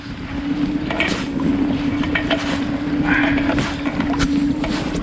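Small outboard motor on an inflatable boat running with a steady hum, under wind buffeting the microphone.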